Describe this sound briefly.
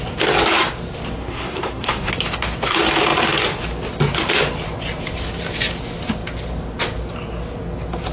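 Corrugated cardboard record mailer being opened by hand.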